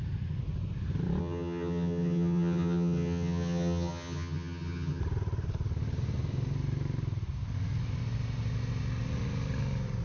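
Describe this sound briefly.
Enduro dirt bike engine running under load, its revs rising and falling again and again.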